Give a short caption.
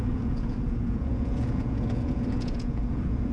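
Bobcat E42 mini excavator's diesel engine and hydraulics running steadily, heard loud from inside the cab, with a constant low hum and occasional faint clicks.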